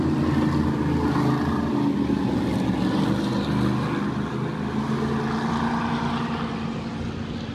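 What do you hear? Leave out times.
Racing powerboats' engines droning as they run past at speed.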